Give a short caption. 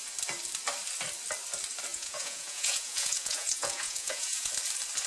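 Chopped garlic frying in hot vegetable oil in a pan: a steady, loud sizzle with fine crackling, as it is stirred with a wooden spatula.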